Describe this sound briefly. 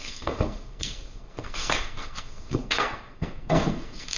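Plastic wrapping on a pack of football trading cards crinkling and tearing as it is opened by hand, in a run of irregular rustles and rips.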